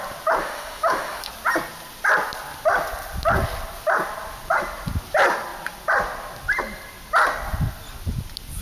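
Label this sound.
dog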